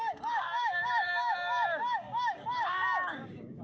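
Men shouting a rapid run of short "hey!" calls, about three a second, the calls used at a sprint pigeon race to draw the racing pigeon down to its mate; the calls fade out near the end.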